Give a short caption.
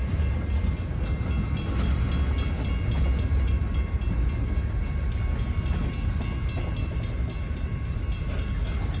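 Freight cars of a Great Lakes Central Railroad train rolling past at close range: a steady heavy rumble of wheels on rail, with a few thin, steady high-pitched tones riding over it.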